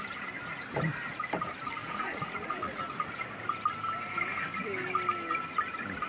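A grazing flock of sheep and goats bleating faintly, twice, with a thin steady high tone behind.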